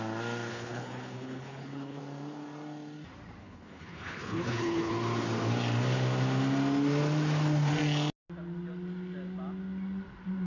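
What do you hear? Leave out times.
A BMW E46 rally car's engine, revved hard and run up through the gears, its pitch climbing and dropping sharply with each gear change and lift.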